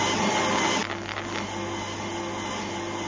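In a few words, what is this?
machinery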